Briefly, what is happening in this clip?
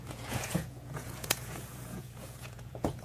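Paper and folders being handled on a desk: pages and covers rustling and crinkling, with scattered taps and knocks as a spiral notebook and a ring binder are moved and opened.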